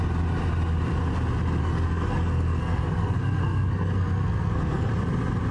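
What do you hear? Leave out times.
Yanmar rice combine harvester running while it cuts and threshes rice; its diesel engine drones loudly and steadily.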